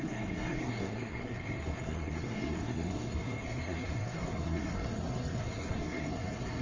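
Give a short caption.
Aircraft cabin noise: the steady, loud drone of the aircraft's engine heard from inside the cabin, with a few steady hum tones running through it.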